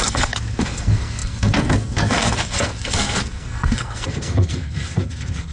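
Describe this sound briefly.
Hand work taking off a car's rear bumper.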